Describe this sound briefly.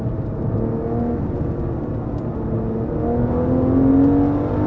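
Porsche 911 GT3 flat-six engine pulling hard through several upshifts, its pitch rising and stepping down at each shift. At full speed on the straight, a loud rush of wind and road noise builds over the engine.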